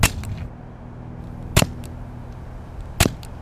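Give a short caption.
Suppressed .22 LR pistol shots from a Smith & Wesson M&P 22 fitted with a SilencerCo Sparrow 22 silencer.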